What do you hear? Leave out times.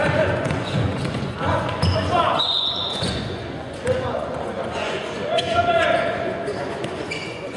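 Indoor futsal play echoing in a large sports hall: players' voices calling out, and the ball thudding on the wooden floor and off players' feet.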